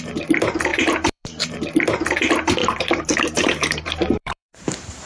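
Dark liquid poured and scraped out of a frying pan into a small bowl: a dense run of crackling clicks over a low hum that cuts off suddenly about four and a half seconds in.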